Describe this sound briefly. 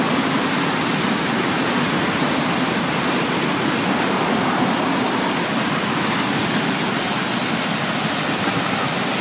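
Fountain running: a steady, even rush of falling water.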